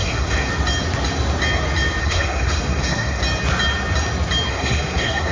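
Narrow-gauge steam locomotive pulling its passenger train slowly, with even exhaust chuffs about four a second over a low rumble, and a steady high whine.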